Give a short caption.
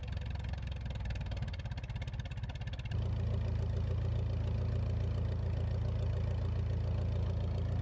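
A de Havilland Tiger Moth's four-cylinder inverted inline engine hand-swung into life.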